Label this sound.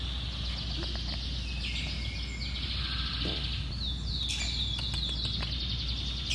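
bird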